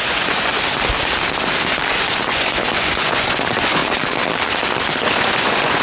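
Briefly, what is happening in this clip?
Heavy downpour falling on a paved path and the foliage around it: a dense, steady hiss made up of countless small drop strikes.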